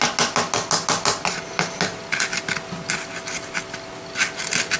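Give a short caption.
A finger rubbing ground coffee through a paper funnel into a reusable Cafissimo coffee capsule.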